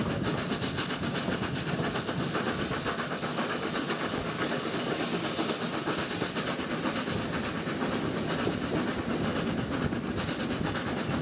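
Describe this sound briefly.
Steady running noise of a steam-hauled heritage train carriage rolling along the track: wheels rumbling and clattering on the rails, heard from the carriage window.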